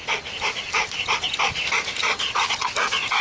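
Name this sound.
dog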